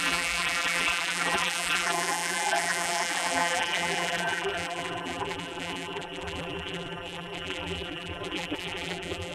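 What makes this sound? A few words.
hand dryer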